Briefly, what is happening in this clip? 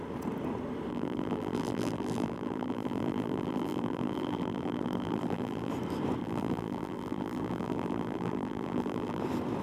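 Yamaha XT1200Z Super Tenere's parallel-twin engine running steadily at road speed under an even rush of wind noise, heard through a microphone inside the rider's helmet.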